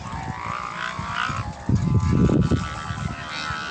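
Bamboo hummers on sawangan kites droning overhead, their pitch wavering and gliding, then holding steadier in the second half. Low gusts of wind hit the microphone about two seconds in.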